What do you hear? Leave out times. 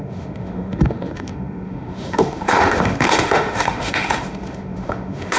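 Belongings being handled and packed.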